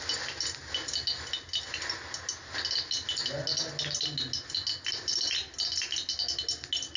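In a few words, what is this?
kitchen utensils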